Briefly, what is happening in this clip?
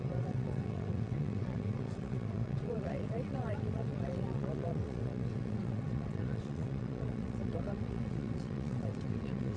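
Airliner cabin noise as the plane taxis: a steady, loud low rumble of engines and cabin air, with faint voices now and then underneath.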